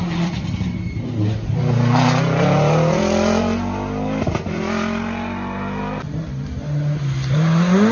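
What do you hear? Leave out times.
Historic rally car's engine approaching flat out, revving hard and climbing in pitch through the gears.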